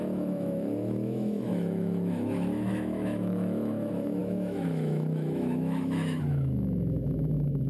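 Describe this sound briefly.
Car engine revving hard, its pitch rising and falling again and again.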